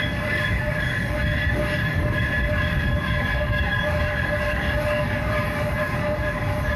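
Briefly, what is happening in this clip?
Workshop machinery running steadily: a constant high, multi-toned whine over a rough low rumble.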